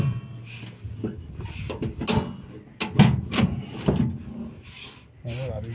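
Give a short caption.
Hinged steel drop-side of a truck bed being swung up and set upright: scraping and rubbing at the hinges.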